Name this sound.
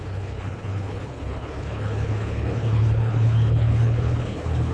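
motor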